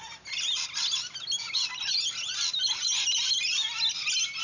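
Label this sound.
lorikeet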